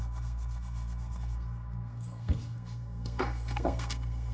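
Steady low hum with a few soft, brief rubbing and knocking noises of handling.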